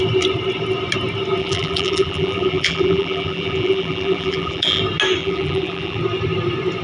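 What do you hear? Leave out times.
Pot of chicken, tomatoes and bell peppers boiling on the stove, bubbling with scattered sharp pops over a steady hum.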